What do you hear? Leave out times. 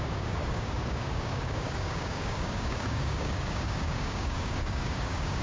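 Steady rushing of a mountain stream: an even hiss of flowing water, with low wind noise fluttering on the microphone.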